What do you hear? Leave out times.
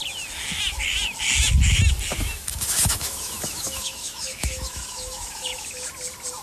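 Birds calling with many short, quick chirps over a steady high insect buzz, with a faint rapid pulsing tone underneath.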